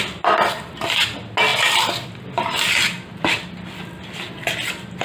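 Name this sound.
spatula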